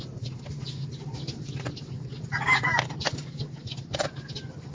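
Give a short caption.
Light scattered clicks and taps of a metal screwdriver working on a scooter's in-tank fuel pump assembly, over a low steady hum.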